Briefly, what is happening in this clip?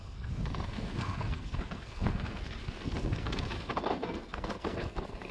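Mountain bike descending a rough dirt trail at speed: a steady rumble of tyres over dirt, roots and rocks, with constant rattling and knocks from the bike.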